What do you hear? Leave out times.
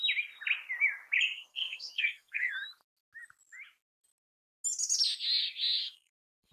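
Mountain chickadee calling: bouts of short, high chirps and buzzy call notes with quiet gaps between them.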